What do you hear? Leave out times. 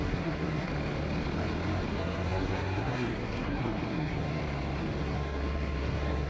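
Yamaha YFZ450 sport quad's single-cylinder four-stroke engine running under way on a dirt trail, its note rising and falling with the throttle several times.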